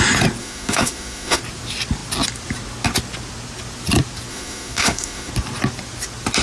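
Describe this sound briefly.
Chromium trading cards being flipped through by hand: faint, irregular clicks and snaps as each card is slid off the top of the stack.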